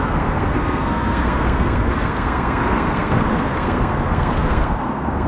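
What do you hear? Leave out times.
Steady city street traffic noise: the engines and tyres of passing cars, with no single event standing out.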